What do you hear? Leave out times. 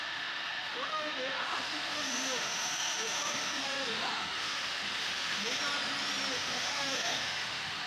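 CNC drilling machine running with a steady hum as its drill bit cuts into a metal ring under coolant.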